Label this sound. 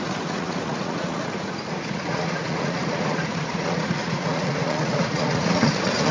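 locomotive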